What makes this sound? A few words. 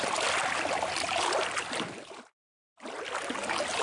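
water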